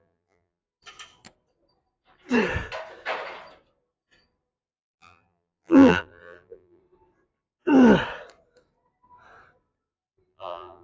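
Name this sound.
breathing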